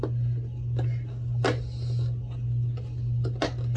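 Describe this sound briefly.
Fingers picking and prying at the perforated cardboard door of a cat-treat advent calendar box: a few short, sharp cardboard clicks and snaps.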